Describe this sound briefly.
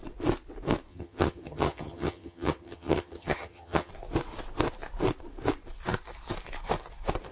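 Shaved ice coated in matcha and milk powder being bitten and chewed close to a clip-on microphone: a dense, unbroken run of rapid, crisp crunches.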